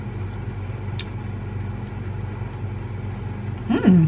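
A woman's closed-mouth "hmm" near the end, its pitch dropping and then rising as she tastes a spoonful, over a steady low electrical-sounding hum; a faint click about a second in.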